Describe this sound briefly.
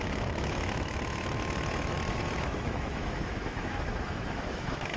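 Onboard sound of a kart engine under throttle.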